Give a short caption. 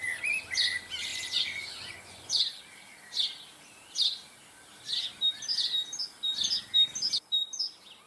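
Small garden birds chirping and twittering around the seed feeders: many short, high chirps in quick succession.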